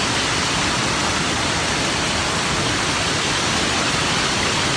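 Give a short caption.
Small waterfall and rocky stream in spate, with water rushing over boulders in a steady, loud, unbroken rush.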